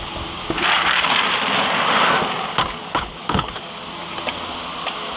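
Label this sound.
pouring feed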